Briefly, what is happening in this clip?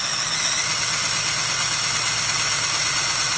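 Small electric drill running in bursts as it bores a pilot hole through an RC crawler's plastic skid.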